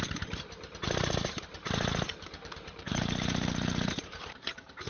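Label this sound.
jackhammer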